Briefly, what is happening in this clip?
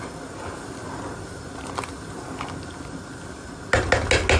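A wooden spatula stirs milk and grated carrot in a metal pan, faintly.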